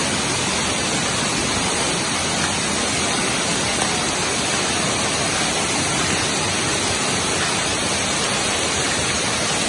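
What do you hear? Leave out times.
Steady rushing of a river running high and fast after heavy rain upstream, an even unbroken roar of water.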